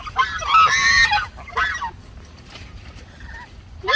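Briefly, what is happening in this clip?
A small flock of domestic geese honking.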